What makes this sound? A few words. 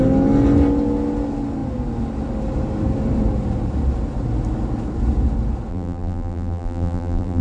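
car engine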